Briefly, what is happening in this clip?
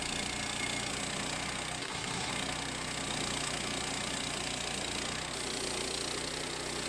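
Woodland Mills HM122 portable bandsaw mill running, its gasoline engine driving the band blade through a log as a slab is sawn off.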